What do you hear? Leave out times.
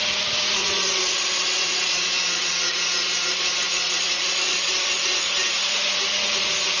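Angle grinder running with a sanding disc against wood, a steady motor whine over a harsh rubbing hiss, the pitch sagging now and then as the disc bites.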